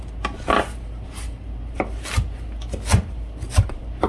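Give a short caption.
Cold Steel Kitchen Classic slicer chopping Swiss chard on a cutting board: a long series of separate, crisp chops.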